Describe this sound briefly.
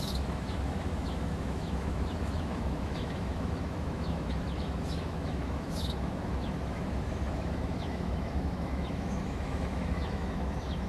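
A steady low engine rumble.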